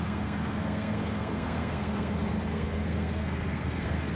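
Heavy diesel engine of a Caterpillar mining haul truck running steadily, a deep even sound.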